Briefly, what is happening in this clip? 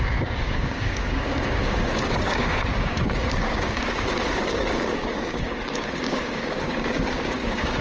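Wind buffeting the microphone of a mountain bike rider moving along a dirt trail, with a steady low rumble of tyres on the ground and scattered clicks and rattles from the bike.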